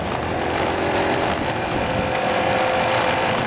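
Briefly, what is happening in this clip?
Motorcycle engine running as the bike rides over a rough dirt track, with wind noise and scattered knocks and rattles.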